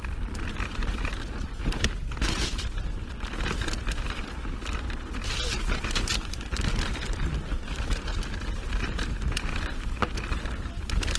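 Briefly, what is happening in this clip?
Mountain bike riding fast down a dirt forest trail: a constant rumble of wind buffeting the microphone, with tyre noise on the dirt and frequent sharp knocks and rattles from the bike as it goes over bumps.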